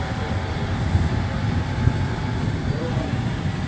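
Distant thunder, a steady low rumble rolling on without a break.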